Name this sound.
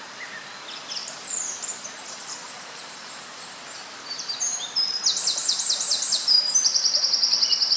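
songbird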